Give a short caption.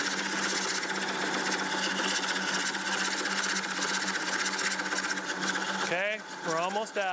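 Wood lathe running at low speed while a McNaughton Center Saver coring blade cuts a curved kerf deep into a spinning wet bowl blank.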